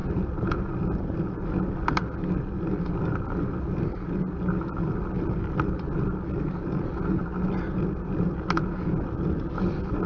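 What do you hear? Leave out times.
Steady rumble of a road bicycle climbing slowly on tarmac: tyre and road noise carried through the bike-mounted camera, with wind buffeting the microphone and a few faint ticks.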